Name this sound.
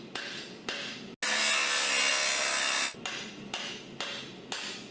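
hammer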